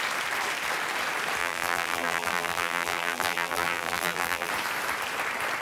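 Audience applauding: many people clapping in a dense, steady, even patter.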